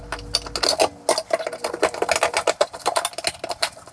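Light irregular clicking and tapping, several a second, as a plastic thermostat base plate is fitted and screwed to a metal 4x4 electrical box with a hand screwdriver.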